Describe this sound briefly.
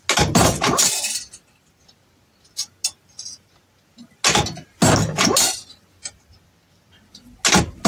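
One-stroke gas check die in a reloading press, punching .30-calibre gas checks from a flashing strip one stroke at a time.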